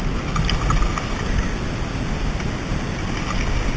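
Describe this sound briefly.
Wind rumbling on the microphone over water lapping in the shallows.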